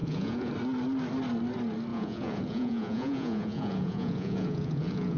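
A car engine being revved up and down in a steady rhythm through a loud exhaust, its pitch rising and falling in smooth waves over and over, the kind of rhythmic exhaust call done at loud-exhaust meets.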